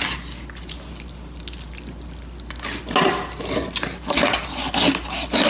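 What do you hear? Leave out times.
Chef's knife being forced through a raw chicken's rib bones to split the breast from the back: scattered cracks and crunches of bone, with the blade knocking the cutting board.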